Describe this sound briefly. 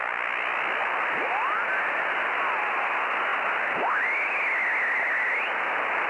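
Static hiss from a shortwave ham radio receiver, with whistling tones sliding up and down through it several times.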